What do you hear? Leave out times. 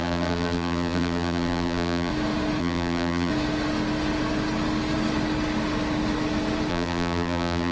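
Tümosan 9115 tractor's diesel engine working under load, driving a Çelmak two-row silage harvester that chops maize and blows it into a trailer: a steady, unbroken machine drone with a constant hum.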